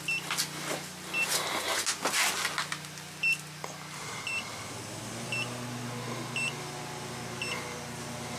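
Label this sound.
gas leak detector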